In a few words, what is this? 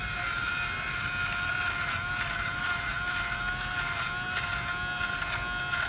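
fabric shaver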